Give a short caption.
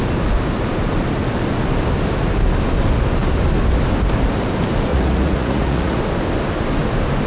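Wind buffeting the camera's microphone: a steady rushing noise, heaviest in the low rumble.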